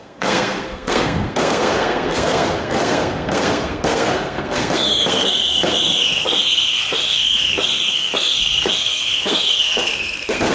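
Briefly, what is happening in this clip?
Aerial fireworks going off in quick succession.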